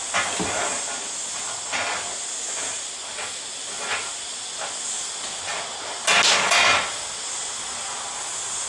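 Curtain fabric rustling in short scrapes as it is handled and gathered onto a wire, then two loud quick swishes of the cloth about six seconds in. A steady high hiss sits underneath.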